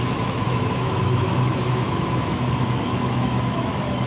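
Sydney Trains Waratah electric train standing at the platform, its air conditioning and electrics humming steadily: a low drone with a faint steady whine above it.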